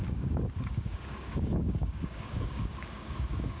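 Wind buffeting the microphone over the steady idle of a 1963 Ford Falcon's 144 cubic-inch inline six.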